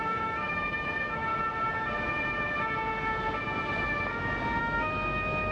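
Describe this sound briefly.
Road traffic noise.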